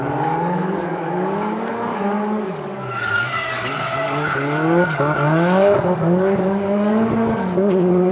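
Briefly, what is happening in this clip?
Nissan Silvia S15's four-cylinder engine revving hard while drifting, its pitch dropping and climbing again several times as the throttle is worked, with the tyres skidding and squealing.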